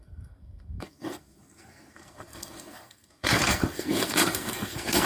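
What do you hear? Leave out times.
A mountain-bike crash on a leafy forest trail.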